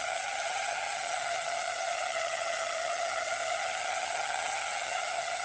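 Steady hiss with a hollow, whooshing tone, unbroken and even in level.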